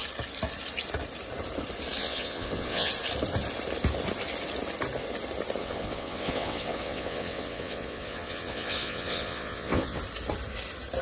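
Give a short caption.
Sweet potato fries deep-frying in hot vegetable oil.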